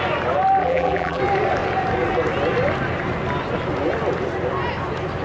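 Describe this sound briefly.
Spectators chattering in a stadium, many voices overlapping.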